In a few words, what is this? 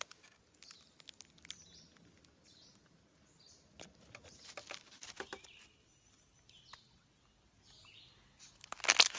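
slime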